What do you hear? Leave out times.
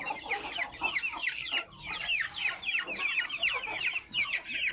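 A flock of young Aseel chickens calling while they feed.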